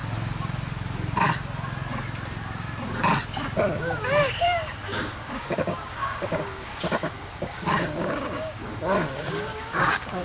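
Macaques calling: a run of short, rising-and-falling coos and squeals beginning about a third of the way in, with a few sharp clicks before and between them.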